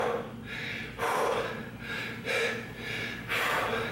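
A man's hard breathing during dumbbell overhead presses: four short, forceful breaths a little over a second apart, the breathing of exertion with each repetition.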